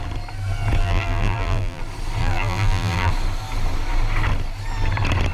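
Boat running at speed close to the water: wind buffeting the microphone and water rushing and splashing past the hull, with sharp knocks as the hull hits waves right at the start and again near the end.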